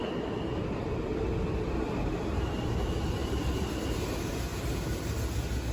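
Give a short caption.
New York City Subway R160 train pulling into an underground station: a steady rumble of wheels on rail.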